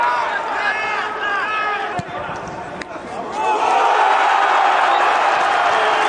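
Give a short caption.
Football stadium sound: players' shouting voices over crowd noise.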